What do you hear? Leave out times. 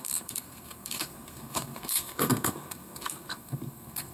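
Irregular small clicks and taps of hard plastic and metal parts being handled and fitted on an RC model car's wheel upright.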